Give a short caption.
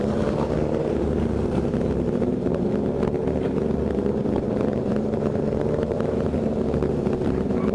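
Motorcycle engine running steadily while riding, its hum holding a near-constant pitch.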